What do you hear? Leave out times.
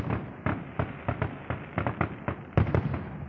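Aerial fireworks bursting.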